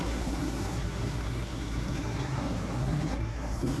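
Steady low hum of a Hyundai Creta running while stationary, heard inside its cabin: engine idling and the climate-control blower. One light click near the end.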